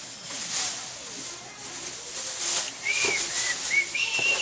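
About four short whistled notes near the end, over a steady hiss like a pan sizzling on the stove. A chef's knife taps faintly on a plastic cutting board as garlic is chopped.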